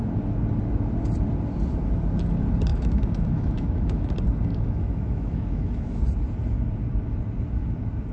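A car's engine and tyre noise heard from inside the cabin while driving: a steady low rumble.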